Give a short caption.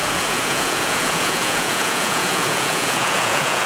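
Rushing water of a rocky forest stream spilling over small cascades, a steady, even rush with no change in level.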